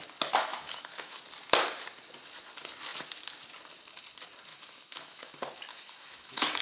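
Yellow plastic-and-tape parcel wrapping crackling and crinkling as it is cut and torn open by hand, in irregular bursts with a sharp snap about one and a half seconds in and another loud rustle near the end.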